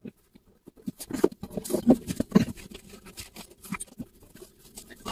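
Hands working a new cooling unit into place on the back of an RV absorption refrigerator: faint scattered clicks, taps and rustles of metal tubing and cardboard, with a longer scraping rustle near the end.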